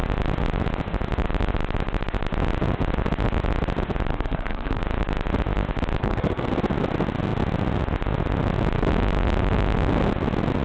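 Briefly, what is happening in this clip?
Racing quadcopter's motors and propellers in flight, heard through the drone's own onboard video-transmitter microphone as a loud, muffled rush of noise that dips briefly now and then with the throttle.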